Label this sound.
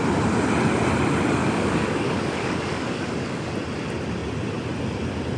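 ocean waves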